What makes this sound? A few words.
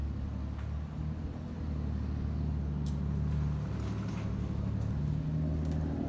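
vehicle engine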